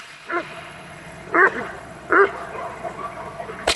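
A dog giving three short, high barks about a second apart, with two sharp cracks, one right at the start and one near the end.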